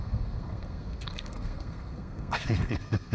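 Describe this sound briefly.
Water lapping and trickling around a kayak hull.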